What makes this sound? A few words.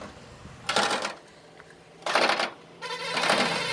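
hammering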